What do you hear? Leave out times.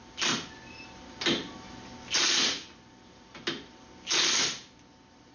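Cordless impact wrench hammering on a UTV's wheel hub nut in about six short bursts, stopping between them to line the nut up with the cotter pin hole.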